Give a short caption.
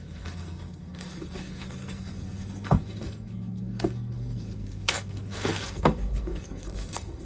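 White wrapping rustling and crinkling as a handbag is unwrapped, with the metal chain strap of a thin chain handle crossbody bag clinking and jingling as it is lifted and handled.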